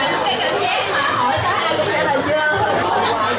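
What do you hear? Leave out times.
Many people talking at once in a crowded hall: a steady din of overlapping chatter.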